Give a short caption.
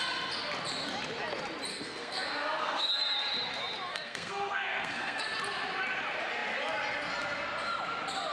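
Basketball game in a gym: the ball bouncing on the hardwood floor and voices of players and spectators echoing in the hall.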